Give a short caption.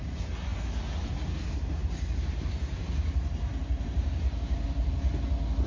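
Freight train of boxcars rolling past close by: a steady low rumble of wheels on rail.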